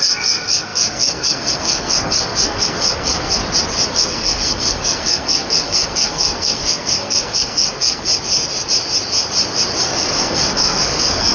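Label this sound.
cricket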